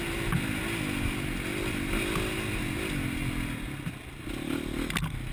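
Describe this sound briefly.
Dirt bike engine being ridden, its note rising and falling again and again with the throttle.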